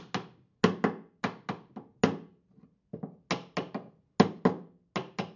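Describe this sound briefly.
Small hammer tapping the corner joints of a wooden picture frame together, in quick runs of two to four sharp knocks with short pauses between runs.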